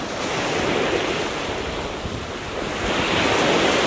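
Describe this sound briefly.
Small waves breaking and washing up on a sandy Gulf of Mexico beach.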